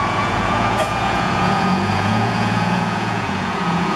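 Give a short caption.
Fire truck sirens wailing in slow rising and falling sweeps, several overlapping, over the low running of the truck's engine.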